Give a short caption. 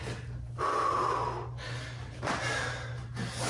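A man breathing hard after an intense bout of mountain climbers.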